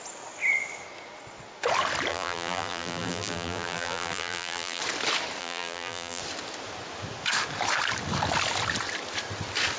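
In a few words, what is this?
water splashing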